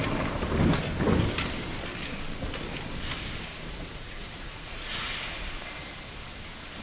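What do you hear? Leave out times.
A bicycle being wheeled and ridden, its tyres making a rolling noise on the ground and its chain and freewheel ticking, with many small clicks throughout.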